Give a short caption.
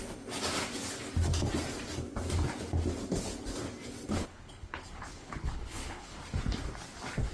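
Nylon rustling and soft thumps of camping gear being packed: a sleeping bag pushed into a stuff sack and a folding foam sleeping pad handled, with irregular crinkles and a few dull knocks.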